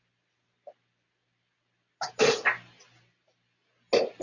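Serving utensil scraping and clinking against a frying pan and plate as cooked food is served up: one loud scrape about two seconds in, then a few quick clinks near the end.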